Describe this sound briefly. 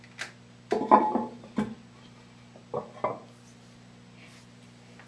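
Porcelain lid of a 1987 Kohler Wellworth toilet tank being handled and set back on the tank: a series of ceramic clunks and scrapes.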